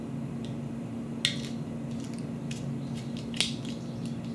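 Fingers picking at a small plastic butter packet that will not open: faint crinkles and ticks, with two sharper crackles about one and a half seconds in and near the end. A steady low hum runs underneath.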